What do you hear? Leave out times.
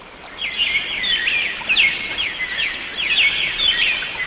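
Birds chirping.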